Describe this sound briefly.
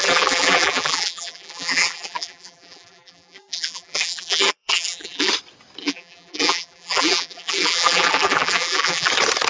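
Chips crunching as they are chewed close to the microphone, mixed with a foil chip bag crinkling as a hand rummages in it. The sound comes in three loud stretches with quieter gaps between.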